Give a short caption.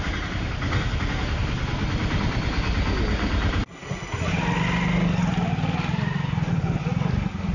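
Street noise from outdoor field audio: a motor vehicle engine running close by, with voices in the background.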